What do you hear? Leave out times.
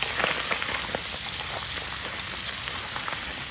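Pieces of pre-boiled civet meat sizzling in hot oil in a steel wok, with a steady hiss. A metal spatula clicks and scrapes against the pan now and then as the meat is turned.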